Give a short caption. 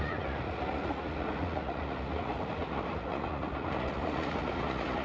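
Indian Railways passenger train, an electric locomotive hauling a long rake of coaches, running past with the steady noise of its wheels on the rails.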